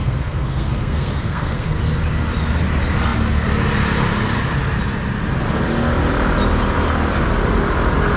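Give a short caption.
City street traffic.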